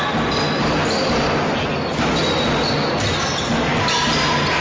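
Basketball game on a hardwood court: the ball bouncing as it is dribbled, mixed with short high sneaker squeaks, in the echo of a large gym.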